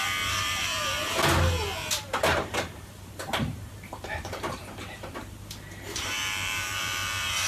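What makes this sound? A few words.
hair clippers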